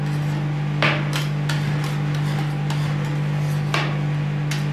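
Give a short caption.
Steel spatulas chopping and scraping ice cream base on the steel plate of a rolled-ice-cream cold plate, a busy run of sharp metal taps and scrapes with a few louder knocks. Under it runs a steady low hum.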